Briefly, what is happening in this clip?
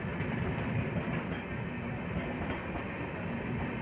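Indian Railways express passenger coaches running past close alongside on the next track: a steady, loud rumble of wheels on rails that goes on without a break.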